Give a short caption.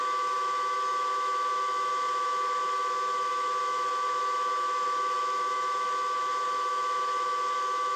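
High-speed cooling fans running steadily, a loud whine of several steady tones around 1 kHz over an even rushing hiss.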